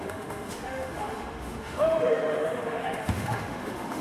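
Table tennis ball clicking sharply off the paddles and table at an irregular pace during a rally. A voice calls out loudly about two seconds in.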